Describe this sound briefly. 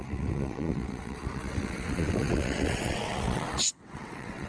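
Wind buffeting a phone microphone, with an uneven, gusty rumble.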